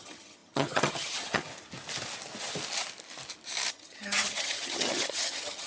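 Wrapping paper rustling and crinkling as a gift package is unwrapped by hand, starting sharply about half a second in.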